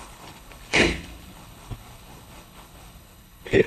Sound effects > Other
Wind + Gunshot
Foley sound made by whipping a computer charger in circles (Not a real gunshot, just a charger hitting a wall after we whipped it around)
Gunshot, Wind-blowing, Whipping-wind